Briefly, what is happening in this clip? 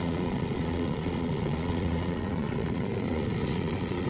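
Helicopter turbine engines running on the ground: a steady rushing drone that slowly grows louder.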